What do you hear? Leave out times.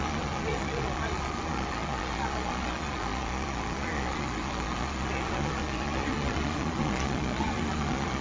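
A steady low motor drone runs throughout, with indistinct chatter of people over it.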